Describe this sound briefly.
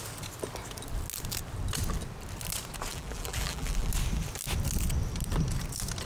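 Small twig fire in a clay bucket stove crackling, with sharp irregular pops and snaps as sticks are fed in.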